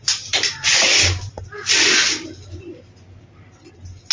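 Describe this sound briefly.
Handling noises of marking and measuring against a tiled wall with a pencil and tape measure.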